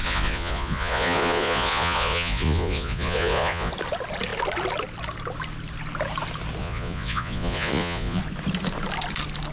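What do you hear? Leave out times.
Creek water trickling and running over stones.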